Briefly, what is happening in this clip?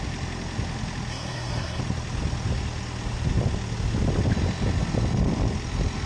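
An engine idling steadily.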